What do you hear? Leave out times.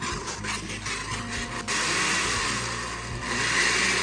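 Oster Reverse blender's motor running loudly, grinding peanuts in its glass jar.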